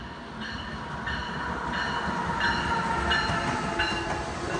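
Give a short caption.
Amtrak passenger train, an electric locomotive hauling Amfleet coaches, rolling into the station on the near track.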